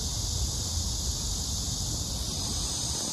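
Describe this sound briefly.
Steady, high-pitched chorus of insects chirring, over a low rumble.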